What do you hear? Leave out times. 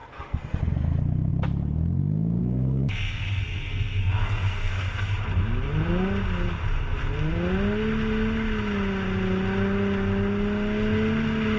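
Engine notes of a Nissan 240SX with a turbocharged SR20DET four-cylinder and a Nissan 350Z's V6, heard one after the other while driving. Each revs up, drops back and holds a steady note, with abrupt cuts between clips.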